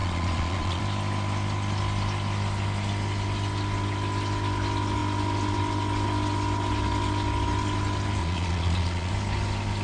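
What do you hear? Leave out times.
Aquarium pump running with a steady low hum, with water flowing through the tank's filtration.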